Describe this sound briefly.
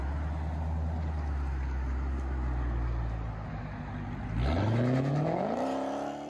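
Dodge Charger Hellcat's supercharged 6.2-litre Hemi V8 running at low revs.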